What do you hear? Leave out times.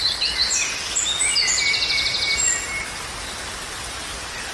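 Steady rush of falling water.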